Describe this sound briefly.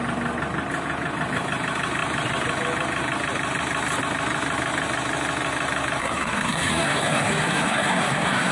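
Tractor diesel engine running steadily with an even rhythmic chug.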